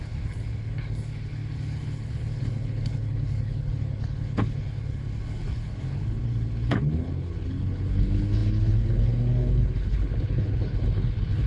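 Fire truck diesel engine rumbling low, heard from inside a car. About six and a half seconds in it accelerates, its pitch rising over about three seconds, with a couple of sharp clicks around then.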